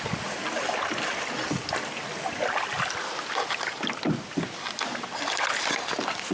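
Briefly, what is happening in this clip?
Canoe paddle working the water: irregular small splashes, drips and gurgles as the blade dips, pulls and lifts.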